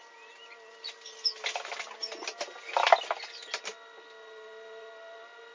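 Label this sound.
mantis feeding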